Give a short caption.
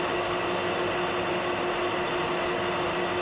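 Metal lathe running steadily with a constant machine hum and whine, its carbide insert tool turning a steel spindle shaft.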